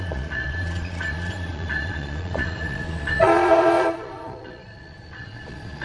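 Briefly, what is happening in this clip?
Amtrak train led by two Siemens ALC-42 Charger diesel locomotives approaching with a low engine rumble and a bell ringing in quick repeated strokes.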